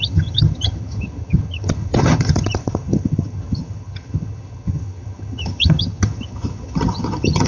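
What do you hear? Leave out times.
Baby chicks peeping, short high cheeps coming in scattered runs, with a few sharp knocks.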